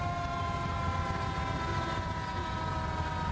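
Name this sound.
siren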